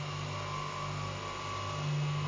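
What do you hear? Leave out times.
Three-motor horizontal glass beveling machine running steadily: a low electric motor hum that swells slightly, with the wash of coolant water over the wheels and brushes.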